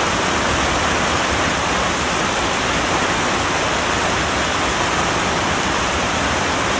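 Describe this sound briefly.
Steady rushing hiss with no distinct events in it.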